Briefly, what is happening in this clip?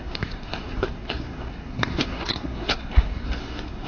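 A person chewing a mouthful of sushi close to a microphone: faint, irregular small clicks and crunches of chewing.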